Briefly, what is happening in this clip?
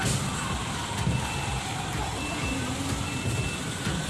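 Vehicle siren wailing.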